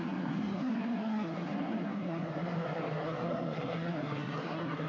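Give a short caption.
Abarth 500 Assetto Corse race cars' 1.4-litre turbocharged four-cylinder engines running hard as the cars lap the circuit. The engine note is loud and continuous, and its pitch rises and falls with throttle and gear changes.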